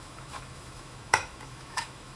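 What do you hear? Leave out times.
Small screwdriver tip clicking against the metal case of a 3.5-inch hard drive as it is wedged under the label.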